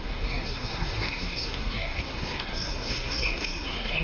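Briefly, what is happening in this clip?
Steady rush of a shallow, stony river, with songbirds singing above it: short chirps and several fast trilled phrases.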